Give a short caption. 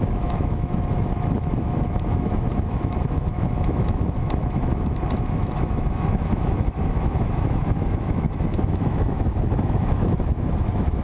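Motorcycle cruising at a steady speed: engine and road noise under heavy wind noise on the microphone, with a faint steady tone riding on top.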